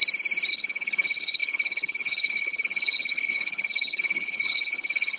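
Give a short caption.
Chorus of calling insects.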